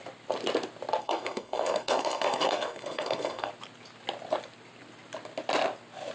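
Dog working a plastic treat puzzle toy with its muzzle: a run of irregular plastic clicks and rattles, dense through the first half, then sparser, with one sharper click near the end.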